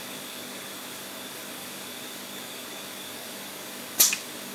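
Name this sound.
sewing machine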